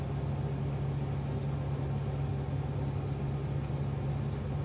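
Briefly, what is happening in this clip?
Excavator's diesel engine running at a steady speed, heard from inside the cab as a constant low drone.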